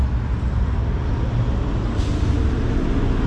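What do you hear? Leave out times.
Road traffic rumbling steadily as vehicles pass.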